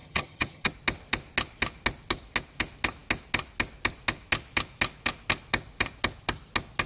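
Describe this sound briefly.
Hammer striking the spine of a steel Nedfoss bushcraft knife, driving its blade into a tree trunk.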